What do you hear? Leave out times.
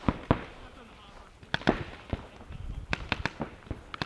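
A handful of sharp single pops at irregular intervals: paintball markers firing across the field, with faint distant voices between them.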